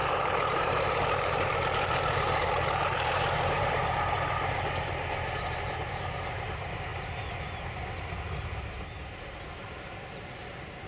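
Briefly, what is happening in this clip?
Class 31 diesel-electric locomotive 31466 under full power hauling a passenger train, its engine loud as it goes by.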